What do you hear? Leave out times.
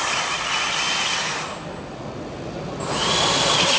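Line-following robot running the course at speed, its small drive motors giving a loud, steady high whine over a hiss.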